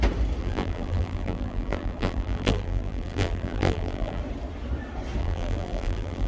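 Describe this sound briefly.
Railroad car running along jointed track.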